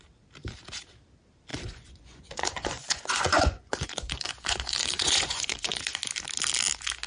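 Plastic wrapper of a trading-card pack crinkling and tearing open, with many small sharp crackles. It starts about two seconds in after a near-quiet start, and keeps going.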